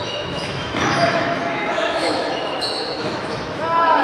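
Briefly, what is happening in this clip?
Futsal being played on an indoor court: the ball being kicked and thudding, shoes squeaking on the hall floor, and players calling out, all echoing in a large sports hall.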